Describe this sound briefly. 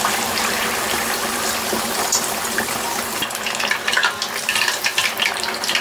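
Batter-coated chicken pieces deep-frying in hot oil.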